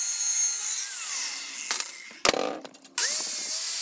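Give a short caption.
Angle grinder with an abrasive cut-off wheel cutting through a metal bracket clamped in a vise.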